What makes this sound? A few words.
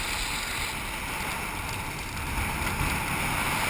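wind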